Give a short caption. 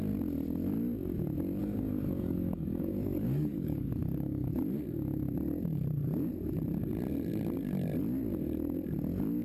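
Dirt bike engine running hard on sand, its revs rising and falling over and over as the throttle is worked.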